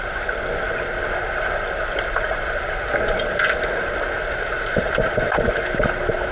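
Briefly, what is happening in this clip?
Underwater hockey referee's underwater buzzer sounding three short blasts, heard through the water against a steady pool hum. Scattered sharp clicks and knocks from play follow.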